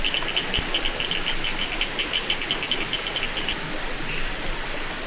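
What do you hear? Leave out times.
Chorus of rainforest insects.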